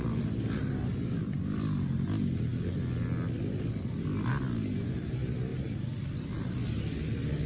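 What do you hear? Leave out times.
A pack of small youth dirt bikes racing, several engines at once revving up and down through their gears in overlapping, rising and falling pitches.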